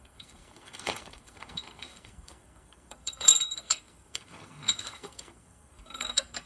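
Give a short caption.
Steel head bolts clinking against each other and against the cylinder head as they are taken from a plastic bag and dropped into their bolt holes by hand.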